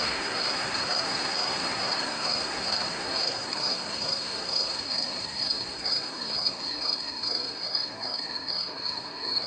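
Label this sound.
insect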